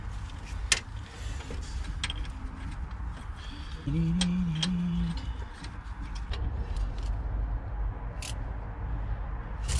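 Light metallic clicks and clinks of steel ARP head studs being handled and threaded by hand into an engine block, over a low steady rumble. A brief low hum comes about four seconds in.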